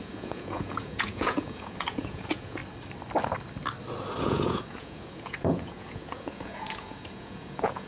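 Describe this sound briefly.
Close-miked mouth sounds of a person eating rice and fish curry by hand.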